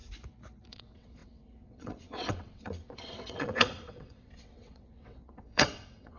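Small metal clicks and knocks as a thin silverplate disc is handled and set in place under a bench hole punch, with two sharp knocks, the louder about three seconds in and another about five and a half seconds in.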